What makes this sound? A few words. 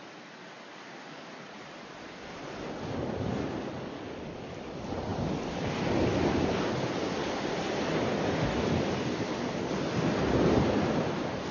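waves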